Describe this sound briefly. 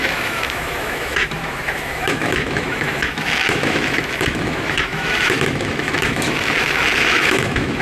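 Aerial firework shells bursting in an irregular barrage.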